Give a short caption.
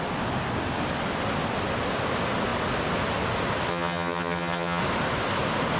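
Steady rush of fast-flowing creek water.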